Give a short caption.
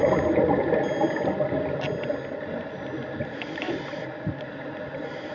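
Scuba regulator exhalations heard underwater.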